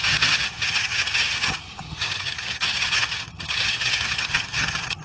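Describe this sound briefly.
Breaking surf and whitewater rushing and splashing around a sit-on-top kayak as it pushes out through the waves.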